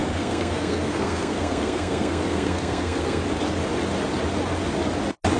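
Brush-roller potato washing and peeling machine running, its brush rollers turning a load of potatoes, a steady noise over a constant hum. The sound cuts out for an instant near the end, then carries on.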